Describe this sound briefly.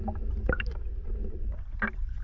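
Underwater sound picked up by a GoPro camera while snorkeling: a steady low rumble of water moving against the camera.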